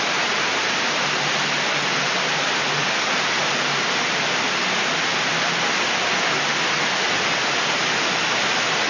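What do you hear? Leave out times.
Steady rush of water from a surf-simulator wave ride: a fast sheet of pumped water pouring up over the padded ramp, at an even level throughout.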